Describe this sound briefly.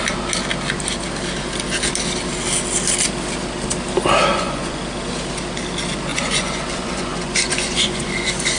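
Masking tape being peeled in strips off a plastic model-kit fuselage: soft ripping hisses and a scatter of small crackles and clicks as the tape lets go and the plastic parts are handled.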